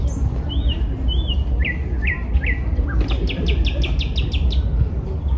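Thrush nightingale singing one phrase: two short arched whistles, three quick down-slurred notes, then a fast dry trill of about ten notes a second lasting nearly two seconds. A steady low rumble runs underneath.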